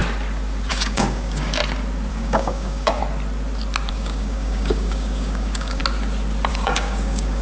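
Irregular light clicks and taps, about a dozen spread unevenly, as things are handled on a wooden lectern close to its microphone, over a steady low hum.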